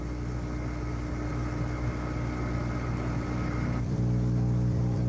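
Steady low electrical hum with a hiss over it, the background noise of an old home-made tape recording. About three and a half seconds in, a faint high whine stops and the hum gets a little louder.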